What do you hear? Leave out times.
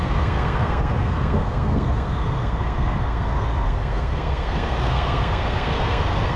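Steady road and traffic noise of a car driving along a highway, with a deep, constant rumble and some wind.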